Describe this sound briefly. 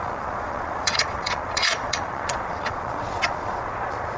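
Irregular sharp clicks and taps of a hand tool and metal parts on a new WEN inverter generator's frame as its red shipping brackets are taken off, over a steady background hiss.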